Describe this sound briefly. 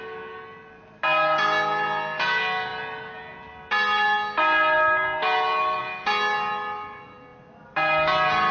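Church tower bells ringing: several bells of different pitch struck one after another at uneven intervals, often two or three close together, each stroke ringing on and fading.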